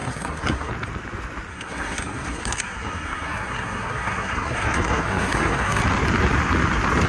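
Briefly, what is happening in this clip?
A car driving on a road.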